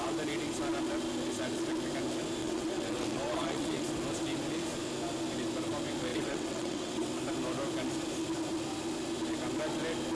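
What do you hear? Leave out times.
A 3 MW condensing steam turbine running on a no-load steam trial. It gives a loud, steady drone with a strong, even hum that does not change.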